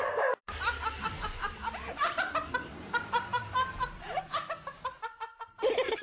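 A young woman laughing hard in rapid, breathy bursts. Near the end comes a brief, loud burst of sound.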